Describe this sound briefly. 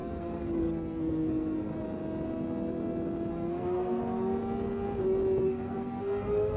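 Sport bike's inline-four engine heard from the bike while riding, its note rising and falling with the throttle, with wind noise underneath.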